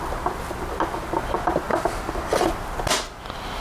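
Light, scattered wooden clicks and taps as a thin wooden divider is slid into the slots of a small wooden box, a few separate knocks spread across the moment.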